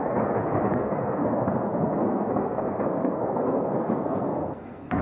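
Fireworks barrage: a dense, continuous noise of many overlapping bursts that drops away near the end, followed by a single sharp bang.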